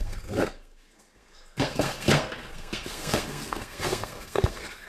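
Things being moved about on a kitchen countertop: a glass jar lifted away and a plastic cutting board slid, giving a run of irregular scrapes and knocks. The sharpest knock comes about five seconds in.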